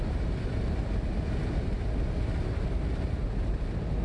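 A car cruising at highway speed, heard from inside the cabin: a steady rush of wind and road noise, heaviest in the low end.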